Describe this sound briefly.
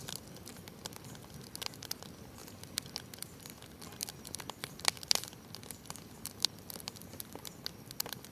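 Wood campfire burning, with irregular sharp pops and crackles over a steady low rumble.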